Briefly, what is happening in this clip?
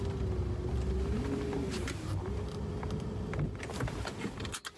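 Low rumble and a steady, slightly wavering hum inside a Rolls-Royce Phantom's cabin as it pulls over at low speed.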